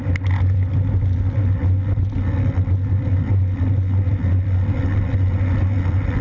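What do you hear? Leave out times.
Wind buffeting the microphone of a camera on a racing bicycle moving at about 20 mph: a loud, steady low rumble, with a few faint clicks.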